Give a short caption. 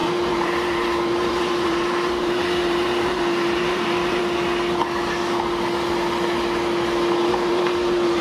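Shop vac running steadily with a constant hum and rushing air, its hose drawing water from around the engine's ignition coils.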